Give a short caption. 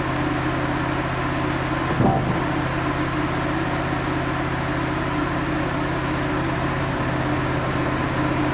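Wood-Mizer LT15 band sawmill running, its blade cutting through a pine log with a steady engine note and a hiss of sawing.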